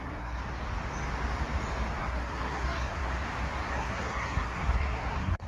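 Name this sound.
ambient noise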